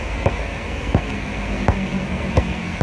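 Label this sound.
basketball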